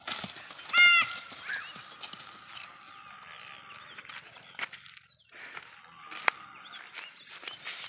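Holstein Friesian cow trotting and then walking over dry, stubbly field ground: scattered light hoof knocks and rustling. A short high-pitched call about a second in is the loudest sound.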